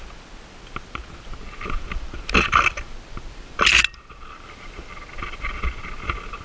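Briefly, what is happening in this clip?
Mountain bike rattling down a rooty dirt trail: tyres scraping and crunching over dirt and roots, with chain and frame clatter and many small knocks.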